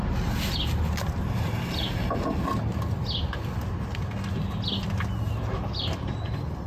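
A small bird chirping: one short falling note about every second and a half, six in all, over a low steady hum. A few sharp metallic clicks come about a third of the way in.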